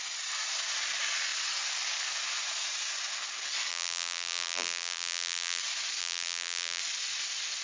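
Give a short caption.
Appam batter sizzling on a hot, oil-seasoned iron tawa. A few faint clicks come first.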